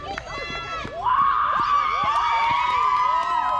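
A group of girls' voices shouting together in one long, high, sustained team cheer from about half a second in. Shorter excited shouts come before it.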